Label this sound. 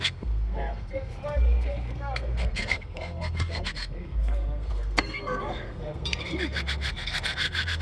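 rubbing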